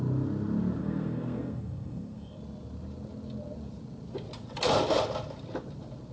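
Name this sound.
laser printer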